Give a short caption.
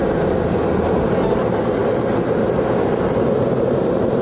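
Hot-air balloon's propane burner firing in one long, steady blast, heating the air in the envelope.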